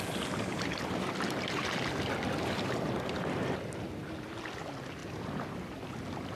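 Soft, steady wash of sea water and wind at the shore, with a few faint clicks.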